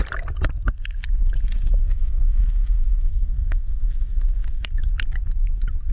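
Water splashing over a camera as it goes under the sea's surface, then a steady, loud low rumble of water against the submerged camera, with scattered small clicks and ticks.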